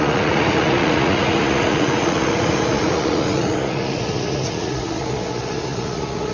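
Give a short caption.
Steady drone of parked jet aircraft and ground equipment on an airport apron: a low rumble with several held tones and a faint high whine.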